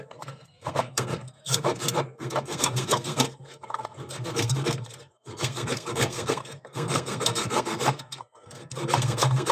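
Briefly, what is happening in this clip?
Hand scrubbing against the metal fins of a refrigerator's evaporator coil.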